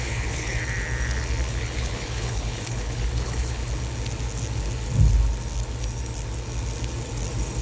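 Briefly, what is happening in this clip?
Lumps of chalky mineral soaking in water, fizzing and crackling faintly as air bubbles escape from the pores, over a steady low hum.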